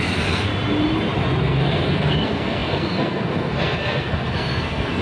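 Diesel engines of city buses running as they move off and pull past, over steady, busy road traffic noise.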